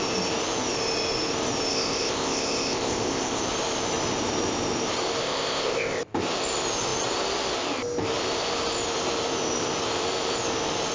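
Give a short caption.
Benchtop table saw running: a steady motor hum with a high whine that wavers as a pine board is ripped through the blade.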